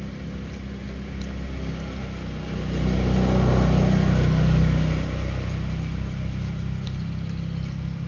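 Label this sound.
vehicle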